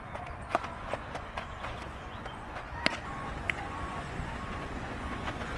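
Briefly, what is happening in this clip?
Baseball infield practice: scattered sharp knocks of a bat hitting ground balls and balls snapping into gloves, about a dozen over the stretch.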